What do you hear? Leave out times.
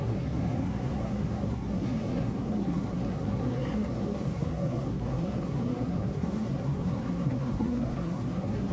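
Kobe Electric Railway Arima Line electric train running steadily, heard from on board as it climbs a steep gradient: a constant rumble of wheels on rail with a steady hum.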